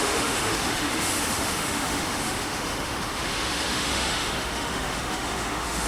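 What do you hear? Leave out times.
Class 153 single-car diesel railcar running past on the line.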